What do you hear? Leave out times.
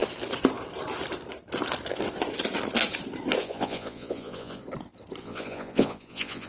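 Dry crinkling and rustling as a hand rummages through foam packing peanuts in a cardboard box, in irregular spells with a few short pauses.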